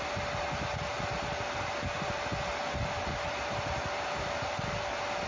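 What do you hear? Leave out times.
Ravair 3-speed nail dust extractor's fan running loud and steady on its highest speed, a rushing noise with a steady hum.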